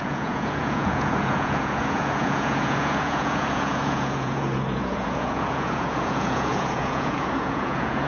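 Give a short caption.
Cars passing on a multi-lane highway: a steady rush of tyre and engine noise, with a steady low hum underneath for much of it.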